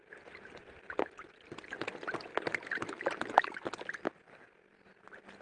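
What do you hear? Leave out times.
Australian magpie bathing in a shallow puddle, beating its wings in the water and splashing. Two bouts of splashing.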